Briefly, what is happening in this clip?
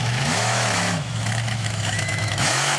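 Monster truck engine revving hard, its pitch rising and falling over and over.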